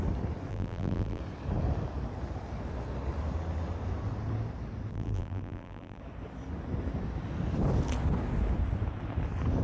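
After a moment of silence, wind buffets the microphone in a steady low rumble, mixed with traffic going by on a wet street; a louder burst comes about seven and a half seconds in.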